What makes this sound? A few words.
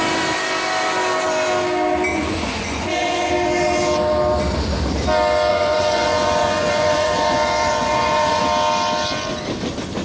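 freight train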